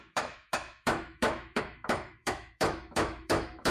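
Hammer blows driving a half-inch bolt into the drilled holes of a truck's steel frame rail. The blows are steady and evenly spaced, about three a second, with a faint metallic ring between them.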